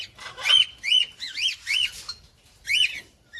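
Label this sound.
parrots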